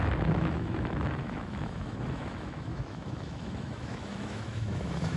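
Jet ski running over the water, its engine rumble mixed with rushing water and heavy wind buffeting the microphone.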